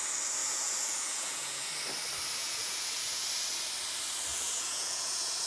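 LB&SCR 'Terrier' 0-6-0 tank locomotive standing with steam escaping from the safety valve on its dome: a steady, high hiss.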